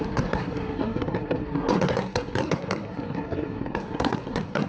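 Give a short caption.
Fireworks display.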